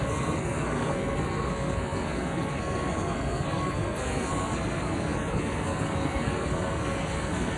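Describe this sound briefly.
S&S ZLR flexo folder gluer running in production, with its counter ejector stacking box blanks: a steady mechanical din with a faint high whine running through it.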